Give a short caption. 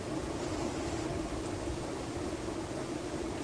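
Steady rush of flowing stream water, an even noise that does not change.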